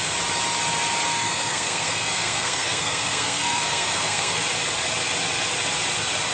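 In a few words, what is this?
sawmill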